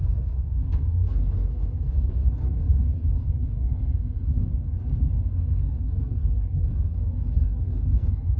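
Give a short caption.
Passenger train running along the line, a loud steady low rumble heard from inside the carriage.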